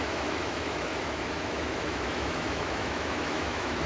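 Heavy rain falling: a steady, even hiss with no breaks.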